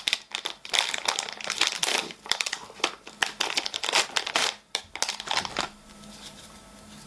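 Plastic anti-static bag crinkling and rustling as it is handled and opened, in quick irregular crackles that stop about five and a half seconds in. After that only a faint steady hum remains.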